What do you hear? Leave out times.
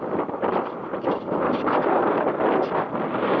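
Wind buffeting the microphone of a camera on a moving bicycle: a rushing noise that swells and falls in gusts.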